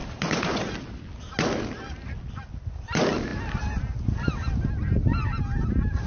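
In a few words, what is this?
goose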